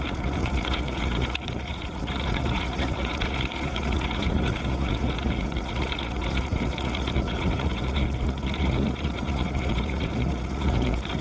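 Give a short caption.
Steady rumble of wind buffeting the microphone of an action camera on a moving road bike, with road noise from the tyres on tarmac.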